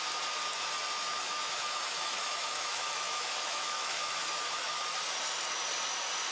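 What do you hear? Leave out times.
Milwaukee portable bandsaw (portaband) running steadily, its blade cutting short straight relief cuts into a steel knife blank along the line of a curve. A thin steady whine sits above the even noise of the motor and blade.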